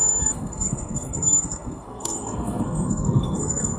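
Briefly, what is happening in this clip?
Low rumble of wind on the microphone and tyres rolling over a gravel road as a bike rides along, with scattered small clicks and rattles. A faint high-pitched steady tone comes and goes above it.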